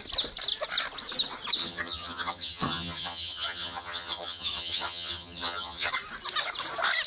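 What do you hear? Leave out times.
A flock of native chickens feeding, hens clucking while chicks peep rapidly and continuously in high, short, falling notes, with scattered sharp taps of pecking.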